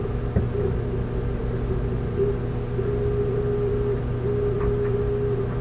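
Hyrel 3D printer running a print: a steady-pitched motor whine that starts and stops in stretches of a second or so as the print head moves, over a constant low hum.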